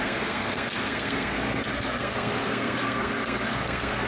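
Steady background hiss with a scattered series of faint clicks and ticks, the sharpest about a second in.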